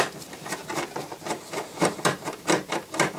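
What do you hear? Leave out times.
Hand-tool work on a CD player's circuit board and sheet-metal chassis: a screwdriver and fingers making irregular small clicks, taps and scrapes as screws are undone and connectors pulled during disassembly.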